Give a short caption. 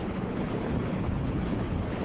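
Waterfall rushing: the falling water of Niagara Falls gives a loud, steady, unbroken rumble with no rhythm.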